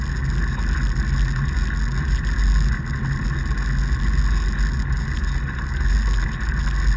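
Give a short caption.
Fat bike riding on a packed-snow path: a steady low rumble of the wide tyres rolling over the snow, mixed with wind noise on the microphone.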